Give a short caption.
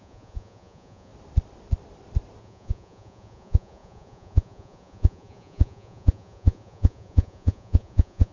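Male ruffed grouse drumming, the territorial and courtship display of the species.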